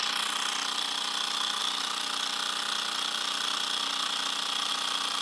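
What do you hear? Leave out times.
Homemade syringe-piston steam engine with a soda-can boiler and CD flywheel running fast: a steady, rapid mechanical rattle-buzz from the piston and crank.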